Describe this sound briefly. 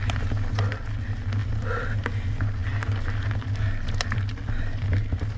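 Merida One-Sixty enduro mountain bike riding down a trail stage: a steady low rumble with frequent sharp clicks and rattles as the bike goes over rough ground.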